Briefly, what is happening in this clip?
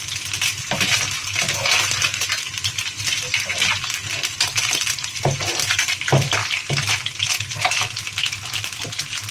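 Hot oil sizzling steadily as small dried anchovies (teri) fry in a wok until golden. A wooden spatula stirs and scrapes, and a wire strainer ladle lifts the fish out to drain, giving frequent small clicks and knocks against the pan.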